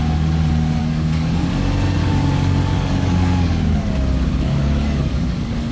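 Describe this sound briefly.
Off-road 4x4 engine revving under load during a recovery, a stuck vehicle being towed free by another, its pitch rising and falling several times.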